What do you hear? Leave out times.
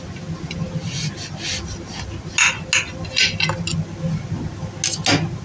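Knife cutting slices of a soft cake on a plate: faint sawing through the cake.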